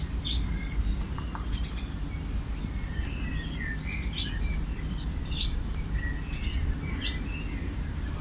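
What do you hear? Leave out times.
Small birds chirping faintly.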